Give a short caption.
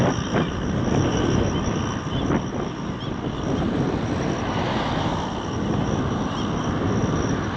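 Fendt 415 tractor's six-cylinder diesel engine working steadily under load, pulling a reversible plough through the soil.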